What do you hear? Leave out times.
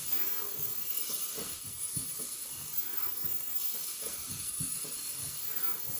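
Automatic folding-mask production machine running: a steady hiss over a fast mechanical clatter.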